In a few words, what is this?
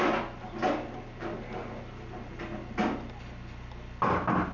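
household objects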